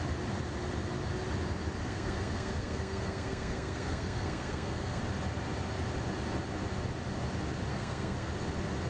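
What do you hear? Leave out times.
Passenger ferry under way: steady engine noise mixed with wake water churning behind the stern, the engine note slowly rising as it gathers speed.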